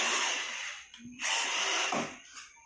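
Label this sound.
RC car motor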